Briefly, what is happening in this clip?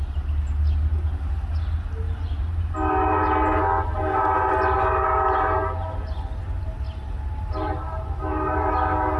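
CSX diesel freight locomotive running with a deep, steady low rumble.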